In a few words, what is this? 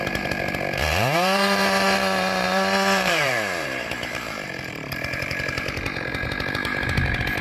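chainsaw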